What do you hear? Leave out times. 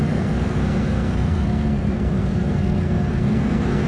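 ATV engine running under way, its revs rising and falling as the throttle changes.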